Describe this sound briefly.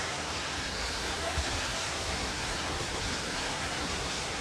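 Motorboat running at speed on a river: a steady loud rush of water and air over the low, even hum of the boat's motor.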